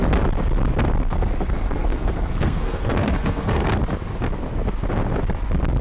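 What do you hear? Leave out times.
Loud wind buffeting on the microphone together with the road noise of a moving car.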